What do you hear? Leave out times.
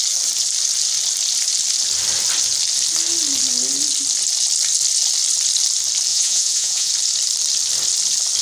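Masala-coated fish pieces deep-frying in hot oil in a kadhai, a steady hissing sizzle. The fish has fried to a crispy brown and is close to done.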